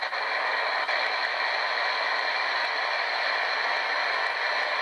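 Portable radio used as a spirit box, giving out steady loud static hiss between stations, with a few faint clicks near the start.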